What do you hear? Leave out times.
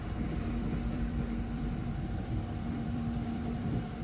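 Interior of a moving Railink airport train, an electric multiple unit: the steady running rumble of the carriage with a constant hum underneath.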